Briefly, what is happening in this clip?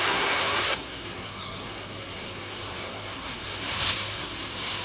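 Handheld hair dryer blowing steadily on a customer's hair.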